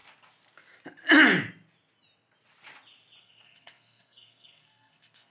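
A man sneezing once, loud and sudden, about a second in, his voice dropping in pitch through the sneeze. Faint high thin squeaks follow a couple of seconds later.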